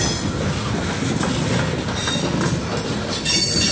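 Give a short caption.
Freight train of covered hopper cars rolling past close by: a steady rumble of steel wheels on rail, with thin high wheel squeal and occasional clicks as the trucks pass over the rail joints.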